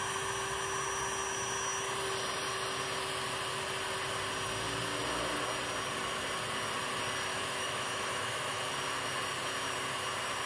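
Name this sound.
drill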